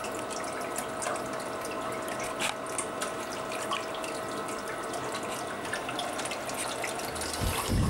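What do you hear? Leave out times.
Small 12-volt water pump running with a steady whine while water splashes and trickles.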